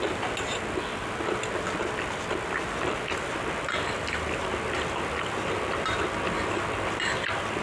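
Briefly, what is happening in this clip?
Eating sounds: a metal spoon and fork clinking and scraping against a plate in irregular, sharp clicks, with chewing of fried rice and fried chicken between them.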